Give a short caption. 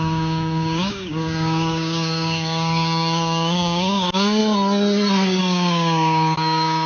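Losi 5ive-T's 26cc two-stroke gas engine running at high revs. The throttle is let off and opened again several times, so the pitch drops briefly and climbs back.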